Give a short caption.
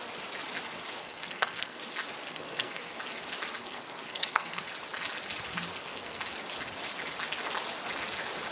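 Rain falling on a tin roof as a steady, dense hiss.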